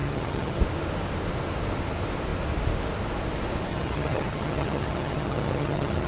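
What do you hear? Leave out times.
Steady rushing noise of wind and choppy sea, with low wind rumble on the microphone.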